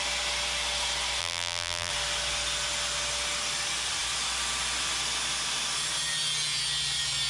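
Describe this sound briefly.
Milwaukee 4.5-inch angle grinder with a cutoff wheel cutting through the steel shell of an LG refrigerator compressor just above its weld, a continuous grinding noise.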